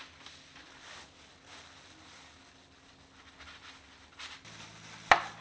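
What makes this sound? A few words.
frying food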